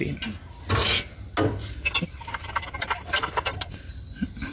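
Scattered small metallic clicks and clinks, with a short scrape about a second in and a quick run of clicks near three seconds in, from a spanner and nuts being worked at the exhaust-pipe joint of a two-stroke auto-rickshaw engine while the silencer is being unbolted.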